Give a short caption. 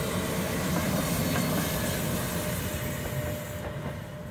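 Red ÖBB electric locomotive approaching on the Semmering line and passing close by.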